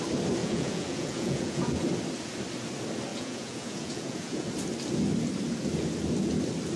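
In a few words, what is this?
thunder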